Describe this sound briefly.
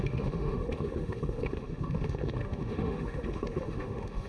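Scuba diver breathing through a regulator underwater: long bubbling, gurgling exhalations alternating with short hissing inhalations, about four breaths.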